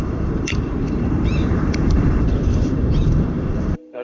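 Wind rumbling on the microphone by an open pond, with one sharp click a little under a second in and a few faint, high chirps.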